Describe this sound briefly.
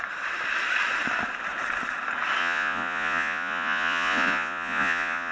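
Edges scraping and hissing over rough, choppy snow while carving turns downhill, swelling and fading with each turn, with scattered sharp ticks from the snow surface.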